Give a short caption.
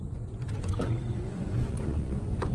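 Small aluminium boat under way on a bow-mounted electric trolling motor: a steady low rumble of motor, water and wind.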